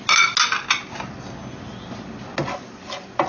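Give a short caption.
A metal spoon clinking against a ceramic plate several times as spice powder is tapped off it.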